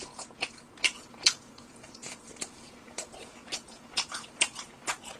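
A person chewing sauced boneless fried chicken: faint wet mouth clicks and smacks at an irregular pace, about two or three a second.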